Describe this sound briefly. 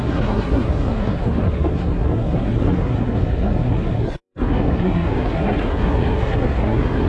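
Steady diesel hum with several held tones.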